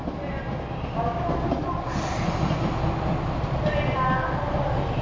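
JR Shikoku 8000 series electric train departing and running away, a steady low rumble from its wheels and running gear on the rails.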